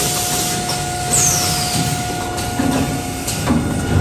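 Automatic panettone cup forming machine running: a steady whine and low rumble, with sharp hisses that fall in pitch at the start and again under one and a half seconds in, and a couple of knocks near the end.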